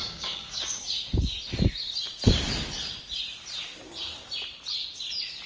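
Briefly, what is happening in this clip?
Many small birds chirping in a dense, steady chorus.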